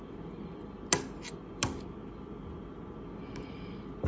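A metal spoon clinks twice against an open tin can of beans and wieners, two sharp clinks under a second apart, about a second in; otherwise a faint room hush.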